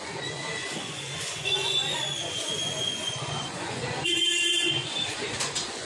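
A vehicle horn honks once, briefly, a little over four seconds in, over the murmur of voices on a busy street.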